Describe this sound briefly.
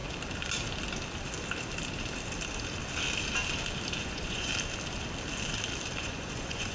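Breaded pollock goujons sizzling steadily as they fry in hot oil in a frying pan.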